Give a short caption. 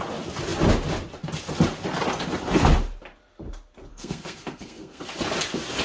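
Handling noise as a folded inflatable boat is unrolled on the floor.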